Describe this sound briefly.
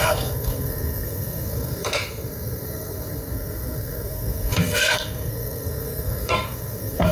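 Serving spoon knocking and scraping against an enamel pot as chicken curry and potatoes are spooned over rice.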